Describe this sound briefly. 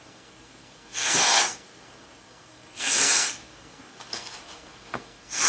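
Sharp puffs of breath blown through a drinking straw, pushing wet watercolour paint across paper into streaks.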